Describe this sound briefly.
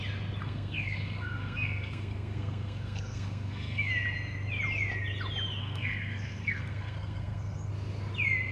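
Birds calling and singing.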